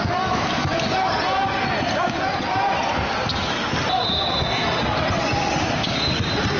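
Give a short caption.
Live game sound in a large gym: a basketball bouncing on the hardwood floor among indistinct voices of players and spectators, all echoing in the hall, with a few brief drops where clips are cut together.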